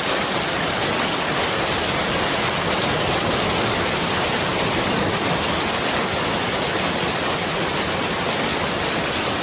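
Steady rain falling, an even hiss that keeps on without a break.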